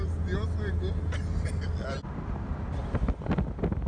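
Car travelling along a road, heard from inside: a steady low engine and road drone with indistinct voices over it. About two seconds in the sound cuts to irregular gusts of wind buffeting the microphone.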